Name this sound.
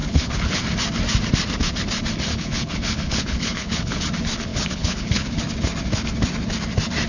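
hand rubbing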